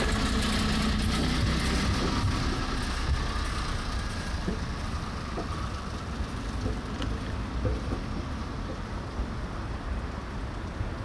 The tiles on the parking deck of the Megastores in The Hague are loose, separated by rubber elements. This causes a nice sound when driven over.